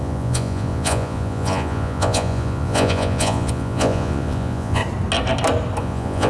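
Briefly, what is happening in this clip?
Irregular light clicks, about fifteen of them, from an Allen wrench and a combination wrench on a set screw and jam nut as the nut is re-tightened against the drum sander's cast-iron table support casting, over a faint steady low hum.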